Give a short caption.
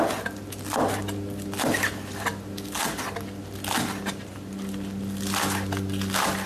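Chef's knife finely chopping green onions on a plastic cutting board.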